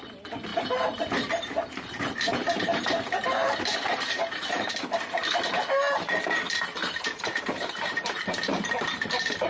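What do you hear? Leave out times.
A gamecock running in a spinning wire-mesh exercise wheel: rapid rattling and clicking of the wheel and its mesh, with the rooster clucking.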